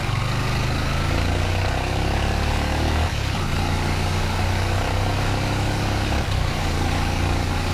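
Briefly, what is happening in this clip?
Yamaha Exciter 155 VVA's single-cylinder engine idling while the bike stands still.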